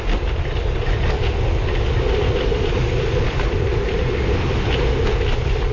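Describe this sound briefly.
Steady rumble of a bicycle in motion: wind on the handlebar-mounted camera's microphone and tyres rolling on tarmac, with a few light clicks and rattles from the bike.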